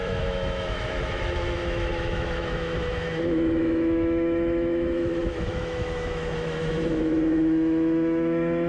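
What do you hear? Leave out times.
Yamaha RD350's two-stroke parallel-twin engine under way, its pitch climbing and dropping back several times as it is revved through gear changes and eased off. Underneath is a low rush of wind on the microphone. The freshly fitted clutch kit with stiffer springs is pulling without slipping.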